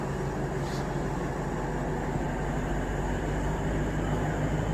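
Steady drone of running machinery, with a low hum that holds one pitch throughout.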